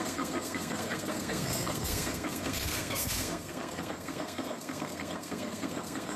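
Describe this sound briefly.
Lutz portable benzine engine, a horizontal engine with twin flywheels, chugging away with a fast, even clatter.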